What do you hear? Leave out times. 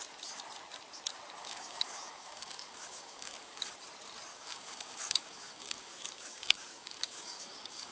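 Knife cutting and scraping wood while carving a wooden spoon from a branch: quiet, irregular short shaving cuts and scrapes.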